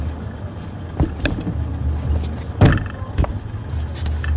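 A car's rear door being opened and a man climbing into the back seat, with a few short knocks and one loud thump about three seconds in as the door is shut. A low steady rumble runs underneath.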